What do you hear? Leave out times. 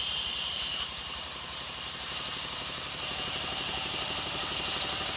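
Band sawmill running and its blade sawing a teak log lengthwise: a steady machine hum with a constant high whine on top.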